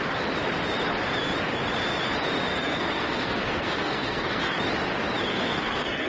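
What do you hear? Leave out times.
Steady loud rush of air buffeting the onboard camera's microphone as an RC glider flies.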